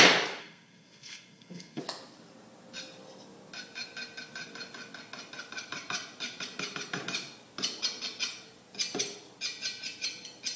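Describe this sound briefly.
A small hand tool scratching and scraping details into a spray-painted panel.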